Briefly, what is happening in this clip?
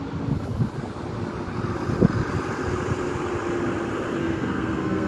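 Double-decker transit bus pulling in to a bay, its engine humming louder as it approaches. Late on it stops with a sharp burst of air hiss from the air brakes.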